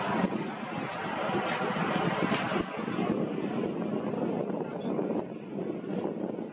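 Bombardier DHC-8-402 (Dash 8 Q400) turboprop airliner taxiing, its two Pratt & Whitney Canada PW150A engines giving a steady, even engine noise, with indistinct voices nearby.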